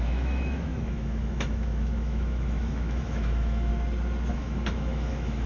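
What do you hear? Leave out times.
Kubota SVL90-2 compact track loader's diesel engine running steadily as the machine drives down the slope and back up, with its reverse alarm beeping in spells while it backs up.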